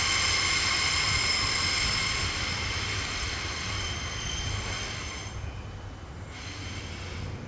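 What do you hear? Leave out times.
Freight wagons' wheels squealing on a tight curve, several high steady tones over a low rolling rumble, with long PQIY wagons the main source of the squeal. The sound fades away.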